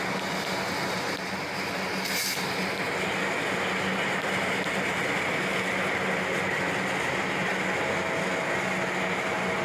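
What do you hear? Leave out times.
Freight train of hopper cars rolling past: a steady rumble of steel wheels on rail with occasional sharp clicks.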